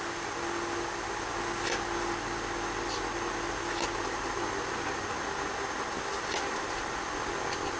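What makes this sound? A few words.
photo cards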